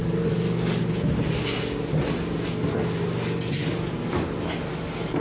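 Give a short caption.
Steady low hum.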